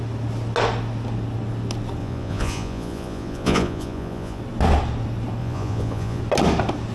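About five sharp, irregular knocks and clatters of kitchen tools and containers being handled on a work surface. The loudest is a double knock near the end. A steady low hum runs underneath.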